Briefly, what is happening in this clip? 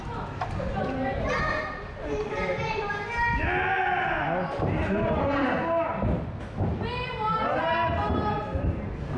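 Young voices shouting and yelling over one another, with occasional thuds and slams of impacts.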